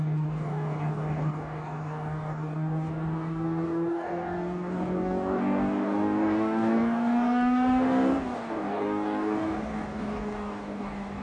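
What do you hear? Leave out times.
Lotus Elise Type R engine heard on board while lapping a circuit.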